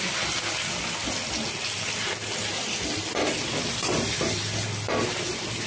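Tomato pieces and onions sizzling in oil in a metal kadai, stirred with a metal spatula that scrapes and knocks against the pan a few times over a steady sizzle.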